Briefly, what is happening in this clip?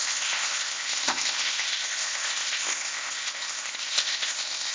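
Mutton chops shallow-frying in oil in a flat pan on a low flame: a steady sizzle, with a few sharp clicks and scrapes from a metal spatula against the pan.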